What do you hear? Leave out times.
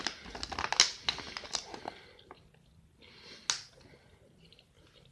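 Plastic pouch of dried mango crinkling as it is handled.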